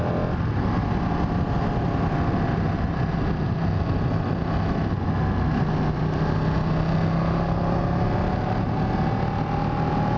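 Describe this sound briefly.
Ducati 959 Panigale's Superquadro L-twin engine under way, its note climbing several times and each time dropping back sharply.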